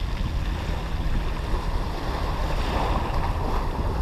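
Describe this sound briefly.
Wind buffeting the microphone with a low rumble, over small waves washing onto a shingle beach.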